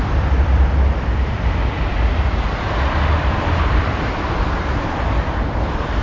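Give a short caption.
City traffic on a wet road: car tyres hissing on the wet asphalt, swelling and fading as vehicles pass, over a steady low rumble.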